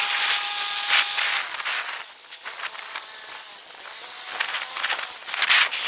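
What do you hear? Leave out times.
Farm tractor tilling a field, engine and tiller running with a steady high whine.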